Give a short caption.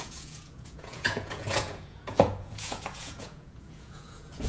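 A trading card box being unwrapped and opened by hand: irregular taps, scrapes and rustles of cardboard and plastic wrap, with a few sharper clicks.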